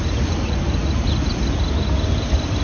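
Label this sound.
footsteps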